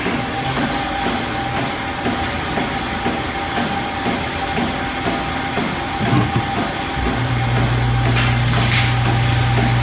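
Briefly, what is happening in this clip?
Dairy milking-parlor machinery running.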